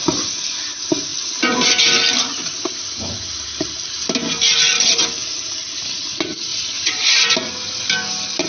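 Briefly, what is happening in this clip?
Chopped tomatoes sizzling in hot ghee with fried onions and green chillies in an aluminium pot. A long steel ladle is stirred and scraped around the pot in repeated strokes that ring against the metal.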